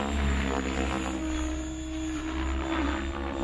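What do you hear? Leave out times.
Compass Atom 6HV electric RC helicopter with a Kontronik brushless motor, flying overhead: a steady high whine under rotor noise that swoops up and down in pitch as it manoeuvres. Wind buffets the microphone with a low rumble.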